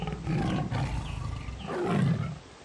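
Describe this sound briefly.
Steady rush of a stream over small waterfalls, with faint high chirps now and then.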